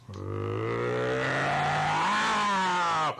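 A man's voice making one long, low animal-like roar, imitating the animals in a story, about three seconds long; its pitch rises past the middle and then falls away.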